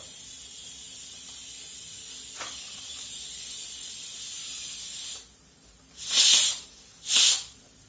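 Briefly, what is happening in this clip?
Stovetop pressure cooker venting steam.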